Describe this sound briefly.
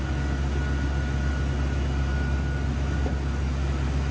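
Steady, loud low hum of machinery in an IMAX 70mm film projection booth, with a thin high whine that comes and goes and a few faint ticks.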